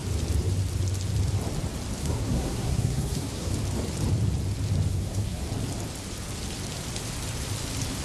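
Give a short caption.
Steady rain with rolling thunder.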